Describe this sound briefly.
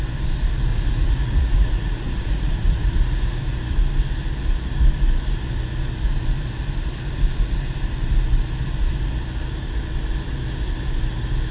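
Steady in-cabin drive noise of a 2010 Subaru Impreza moving along a snow-covered road: a low rumble of the engine and tyres that swells and eases slightly without a break.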